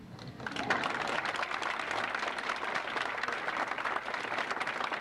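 Audience applauding: the clapping breaks out about a second in and carries on steadily as a dense patter of many hands.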